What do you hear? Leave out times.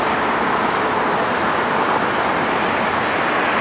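Boeing 737-800 airliner with its CFM56-7B turbofans landing.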